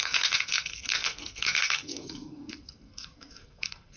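Small plastic alcohol ink bottles handled on a craft mat: a quick run of clicks and rustles in the first two seconds, then a few faint ticks as a bottle's cap is twisted off.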